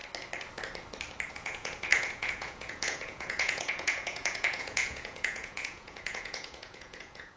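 Rapid run of one-handed whip snaps from both hands: wrists locked and forearms swung so the loose fingers flick and crack against each other, several sharp cracks a second. They stop just before the end.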